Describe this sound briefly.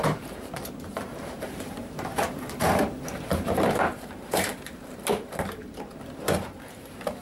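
A cardboard parcel being opened by hand: a blade scratching through packing tape, tape ripping, and cardboard flaps being pulled open, in a series of short scrapes and rips.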